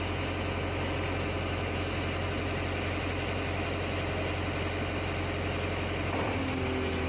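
Heavy diesel engine idling steadily, a low even hum, with two short knocks near the end.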